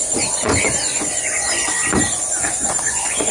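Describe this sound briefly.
Evening insect chorus, a steady high buzz, with faint bird chirps and several irregular knocks or snaps.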